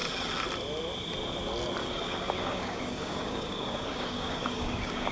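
Insects chirring steadily in the night, a faint high-pitched drone, with a low steady hum joining about halfway through.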